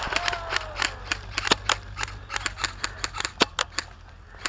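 Airsoft guns firing a rapid, irregular string of sharp single shots, some louder and closer than others, thinning out near the end.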